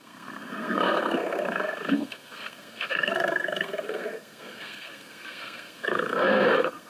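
A lion roaring, as in the MGM studio logo intro: several long roars with short pauses between them, the loudest about two-thirds of the way through.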